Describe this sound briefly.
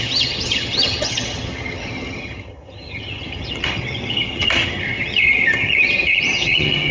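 Small birds chirping in repeated bursts of rapid short calls, with a few sharp taps of a knife cutting down onto a wooden chopping board.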